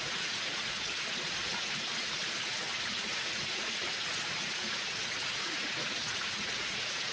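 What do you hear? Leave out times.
Water from a granite wall fountain falling down the wall face into a shallow pebble-lined pool: a steady, even splashing.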